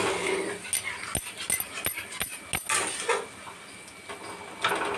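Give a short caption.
Metal spatula scraping and clinking against a steel kadai, stirring potatoes in a thin curry gravy, in irregular strokes.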